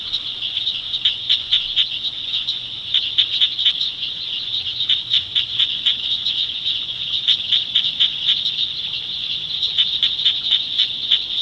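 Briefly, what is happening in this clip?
Swamp chorus of frogs and insects: a steady high-pitched trill.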